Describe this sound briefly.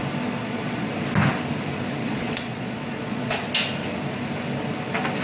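A metal fork clinking and knocking against a stainless mesh pasta basket and pot while stirring spaghettini in boiling water: about seven scattered clinks.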